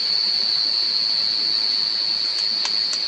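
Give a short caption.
Night insects trilling in a steady high chorus.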